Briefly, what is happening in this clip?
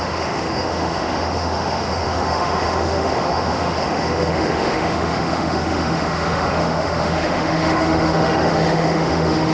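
MLW diesel-electric locomotive with an ALCO 251 engine running as it hauls a container freight train, a steady low drone that grows louder as the train approaches.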